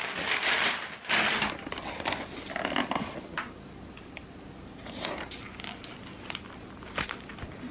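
Packaging being handled: rustling of plastic film and a cardboard box for the first second and a half, then quieter crinkling with a few light clicks and knocks.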